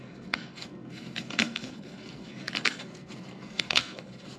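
Stapled canvas being pulled off a wooden stretcher frame by hand. Several sharp clicks and scrapes come as the fabric is yanked free of the staples.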